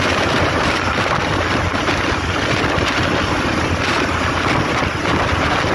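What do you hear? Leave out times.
Steady wind and road noise from a vehicle driving at speed on a highway, with wind rushing over the microphone.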